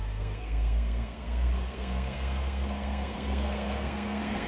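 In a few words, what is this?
vehicle engine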